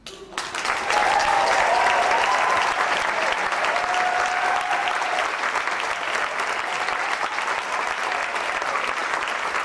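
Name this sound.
audience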